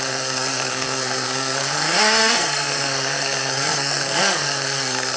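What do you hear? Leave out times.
RC buggy's small engine idling steadily with a buzzy, chainsaw-like note, blipped up in short revs again and again.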